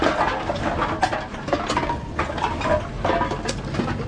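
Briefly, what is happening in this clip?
Aluminium drink cans and plastic bottles clinking and rattling against each other and against a wire trolley as they are picked up and fed one after another into a reverse vending machine. The knocks and clinks come densely and irregularly throughout.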